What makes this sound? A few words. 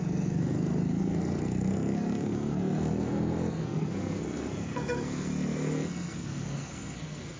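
motorcycle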